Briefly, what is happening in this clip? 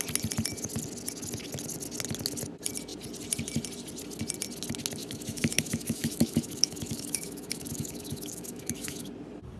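Plastic tint brush stirring hair bleach in a ceramic bowl.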